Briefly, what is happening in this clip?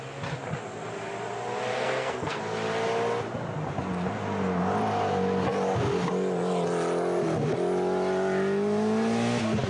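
Peugeot 205 T16 Group B rally car's turbocharged four-cylinder engine accelerating hard up through the gears. The revs climb and fall back at each shift, with a sharp crack at each drop. It grows louder as the car approaches and passes.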